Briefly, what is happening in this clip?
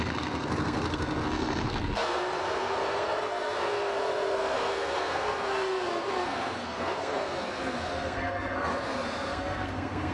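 Gasser drag cars racing down the strip at full throttle, their engine pitch climbing and dropping back again and again with the gear changes.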